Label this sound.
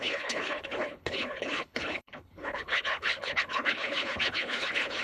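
spoon stirring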